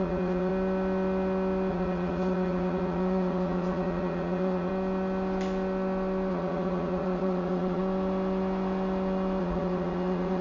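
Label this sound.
hum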